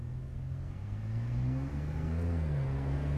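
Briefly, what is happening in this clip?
A road vehicle's engine running.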